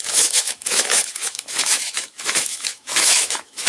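Thin plastic wrapping crinkling and rustling as it is pulled off a projector, in a run of irregular surges that swell loudest near the end.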